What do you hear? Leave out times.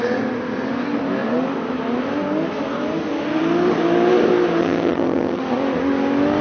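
Single-turbo Toyota 2JZ-GTE straight-six in a GT86 drift car, revved hard up and down over and over as the car drifts, with sharp cracks in places.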